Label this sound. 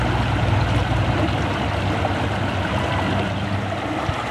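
stream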